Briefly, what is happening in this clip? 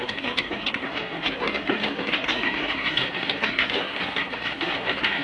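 Water splashing and pattering in a concrete storm drain tunnel: a dense run of quick, sharp splashes over a steady wash of water.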